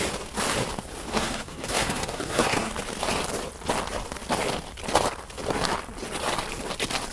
Differdange, Luxembourg - Walking in the snow
Walking in a iced snow, through a beautiful forest.
15 February 2015